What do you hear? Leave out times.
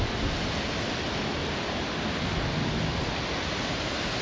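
Wind blowing steadily, an even rushing noise without distinct gusts.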